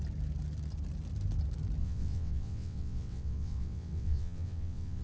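A car driving on a wet road, heard from inside the cabin: a steady low rumble of road and engine noise.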